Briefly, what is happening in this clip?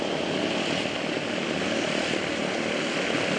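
Aircraft jet engines running steadily: a constant loud roar with a steady hum underneath.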